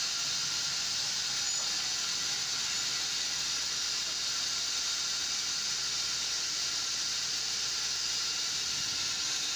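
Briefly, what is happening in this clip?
Log band sawmill and its dust-extraction blower running, a loud steady high hiss.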